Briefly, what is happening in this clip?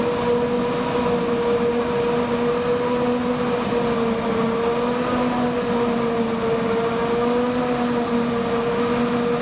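Claas Jaguar 960 self-propelled forage harvester chopping standing maize, its engine and chopper running under load with a steady whine over a rough drone.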